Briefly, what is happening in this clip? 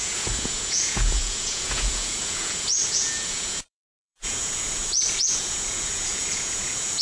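Outdoor ambience.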